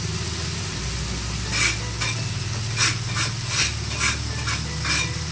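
Ground chili, shallot and garlic paste sizzling in hot oil in a wok, with about eight quick scrapes of a spatula against the wok from about two seconds in as it is stirred.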